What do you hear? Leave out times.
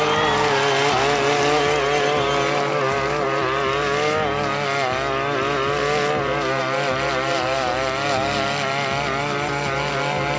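Engine brush cutter fitted with a shredder blade, running at speed while cutting weeds. Its note wavers as the load changes.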